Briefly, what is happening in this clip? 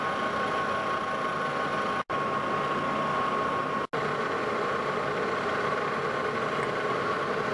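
Lodge & Shipley engine lathe running steadily with a steady whine while the tool takes a facing cut across a metal table saw arbor flange.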